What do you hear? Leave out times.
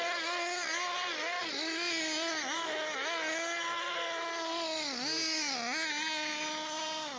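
A 1:8-scale RC car's small high-revving engine, its pitch rising and falling constantly as it is throttled through turns in the snow.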